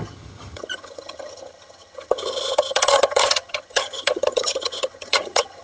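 Handling noise from a fibreboard-backed vinyl car door card being slid and turned over on a wooden workbench: a run of scrapes, taps and clicks, heaviest in the second half.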